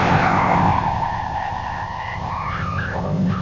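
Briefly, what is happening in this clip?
Car tyres squealing as the car peels away under hard acceleration, with the engine running underneath.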